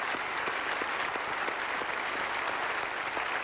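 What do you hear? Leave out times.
Large audience applauding, a steady dense clapping that neither swells nor fades.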